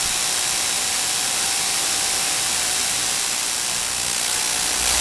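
Steady static hiss with a faint steady tone running through it; a low rumble joins near the end.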